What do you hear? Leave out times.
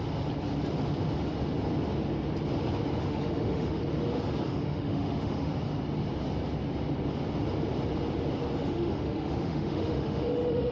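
Scania lorry's diesel engine and road noise heard from inside the cab at steady highway cruising speed, a continuous low drone.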